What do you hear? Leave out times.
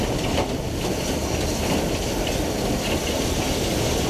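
BR Standard Class 9F 2-10-0 steam locomotive running along the line, heard as a steady heavy rumble through wind buffeting a camera mounted on its side.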